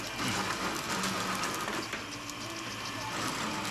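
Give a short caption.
Automatic copper wire stripping machine running: a steady motor hum with a mechanical clatter and scattered clicks as insulated wire feeds through it.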